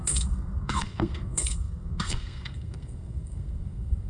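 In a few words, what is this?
air rifle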